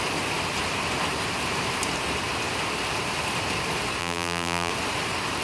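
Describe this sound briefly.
Steady rain falling on a paver patio and lawn: an even, constant hiss with faint ticks of individual drops.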